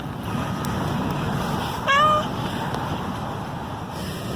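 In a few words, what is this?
cat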